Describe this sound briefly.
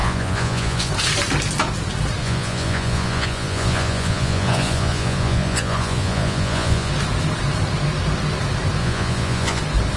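Seafood ramen boiling in an aluminium pot over a high gas flame: a steady rumble of burner and bubbling broth, with a few light clinks as clam shells are moved about in the pot.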